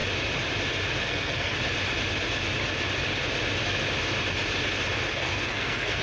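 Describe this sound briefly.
TEP70BS diesel-electric locomotive approaching with a passenger train.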